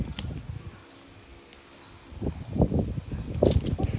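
Children's scissors cutting open a small plastic packaging bag, with plastic crinkling and handling noises; a short quieter stretch in the middle, then a run of irregular crackles and snips in the second half.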